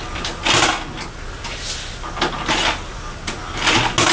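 A repaired VHS cassette being pushed into a VCR, with a run of mechanical clicks and clunks from the cassette and the player's loading mechanism. The loudest come about a second in and near the end.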